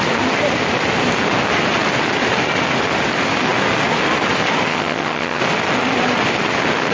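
Heavy rain falling steadily, an even hiss without a break.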